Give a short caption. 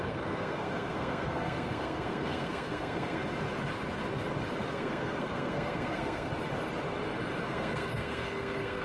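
Long-distance passenger coaches of a fast train rolling past, their wheels rumbling and clattering on the rails.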